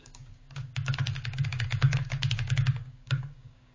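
Typing on a computer keyboard: a quick run of keystrokes lasting about two seconds, starting about a second in, then a single keystroke after a short pause.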